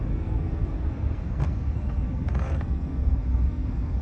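Outdoor evening background: a steady low rumble, with a faint sharp click about one and a half seconds in and a brief rustle a little after two and a half seconds.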